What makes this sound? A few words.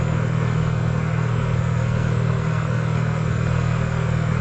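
engine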